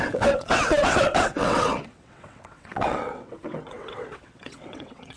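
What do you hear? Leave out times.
Close-miked eating sounds.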